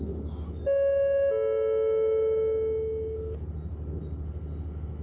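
Two-tone passenger-information chime on a regional train: a higher tone about a second in, then a lower one half a second later, both ringing out over about two seconds, the gong that comes before a next-stop announcement. The train's steady low rumble runs underneath.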